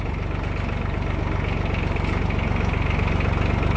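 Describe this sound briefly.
Massey Ferguson 35 diesel tractor engine running steadily as the tractor drives through snow.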